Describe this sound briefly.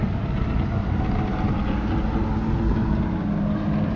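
A distant engine running steadily, its hum drifting slowly in pitch, over a low rumble of wind on the microphone.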